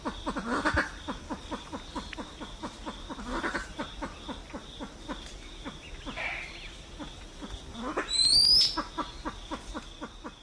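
Silver pheasant flock call: a rapid, even run of low clucks, about six a second, with a loud, shrill call rising in pitch about eight seconds in.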